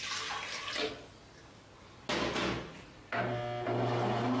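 Warm water poured from a cup into a stand mixer's bowl of batter, then two sharp knocks. A little after three seconds in, the stand mixer's motor starts and runs at low speed with a steady hum.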